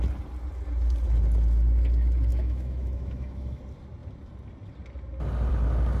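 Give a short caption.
Farm tractor diesel engines running in a string of short outdoor clips, the sound changing abruptly at each cut from one tractor to the next.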